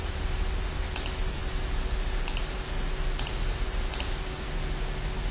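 A steady hiss with a faint low hum, and four light computer mouse double-clicks about a second apart.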